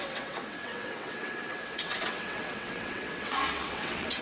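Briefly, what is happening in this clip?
Factory workshop ambience: a steady background hum with a faint, steady high-pitched whine, and scattered sharp metallic knocks and clanks from assembly work.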